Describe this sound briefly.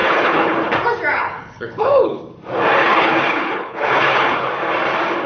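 Two upturned bowls being slid and shuffled around on a wooden tabletop: long scraping rubs in three stretches.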